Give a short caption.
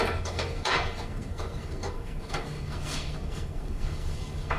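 Sheet-metal engine shroud on a garden tractor being handled: a few short scrapes and knocks of metal.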